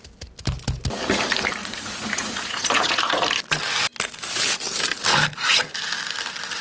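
A short rush of breadcrumbs pouring onto a ham-and-cheese stack, then steady crisp crackling and crunching from the golden deep-fried breadcrumb crust, with a few sharp cracks.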